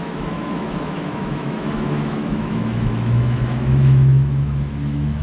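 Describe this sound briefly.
A motor vehicle's engine passing by.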